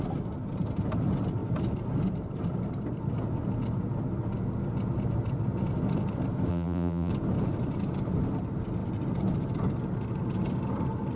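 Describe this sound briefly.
Pickup truck driving on a dirt road, heard from inside the cab: a steady engine drone with road noise.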